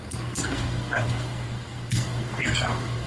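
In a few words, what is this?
computer mouse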